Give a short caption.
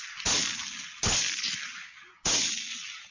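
Rapid gunfire.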